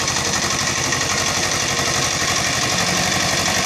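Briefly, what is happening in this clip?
HMT 2522 tractor's diesel engine running steadily with a rapid, even knocking beat while pulling a cultivator through a flooded paddy field, getting slightly louder as the tractor comes closer.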